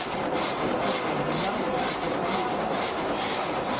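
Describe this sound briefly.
Vertical frame saw in a mill, its reciprocating blade cutting lengthwise through a log.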